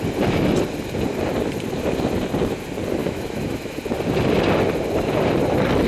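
Wind rumbling on the microphone of a camera carried on a moving road bike riding in a large group, mixed with rolling noise; it swells and fades unevenly and is strongest in the second half.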